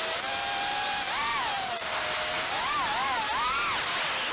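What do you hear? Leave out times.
Diatone GT R349 HD 3-inch FPV quadcopter's brushless motors and propellers whining in flight.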